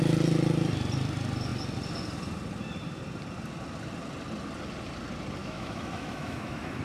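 A motor vehicle's engine drones loudly as it passes, then fades out about a second in, leaving a steady hiss of road traffic.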